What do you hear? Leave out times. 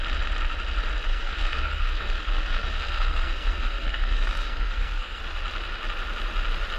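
Wind rushing and buffeting over a helmet-mounted camera's microphone as an unpowered speed trike runs downhill, with a steady rolling hum from its wheels on asphalt.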